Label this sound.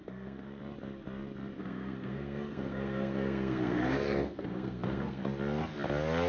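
motorcycle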